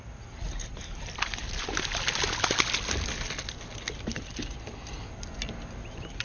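A hooked bass splashing and thrashing at the water's surface beside a kayak, busiest about a second to three seconds in. After that come scattered smaller splashes and drips as the fish is brought up by hand.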